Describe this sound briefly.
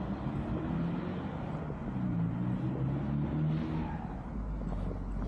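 A car driving past on the street.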